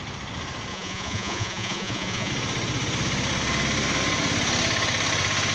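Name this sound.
vehicle engine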